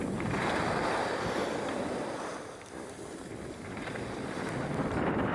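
Wind buffeting the microphone and skis hissing over groomed snow during a downhill run; quieter in the middle, louder again near the end.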